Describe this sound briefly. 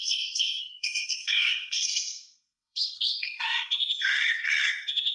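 Caged jalak suren (pied starling) singing: loud phrases of rapid chattering trills and clear whistles, some sliding down in pitch, separated by short pauses.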